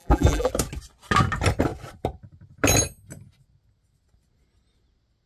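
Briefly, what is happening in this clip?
Metal bolts and threaded rods clattering and clinking as hands rummage through a wooden box of hardware, in several bursts with pauses between.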